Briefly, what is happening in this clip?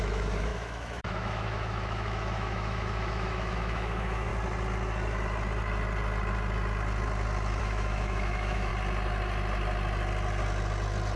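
Heavy diesel engine of earthmoving machinery running steadily with a low drone.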